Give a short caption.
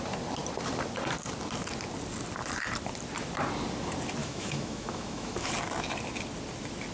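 Ice cubes being bitten and chewed close to the microphone: scattered sharp cracks and crunches.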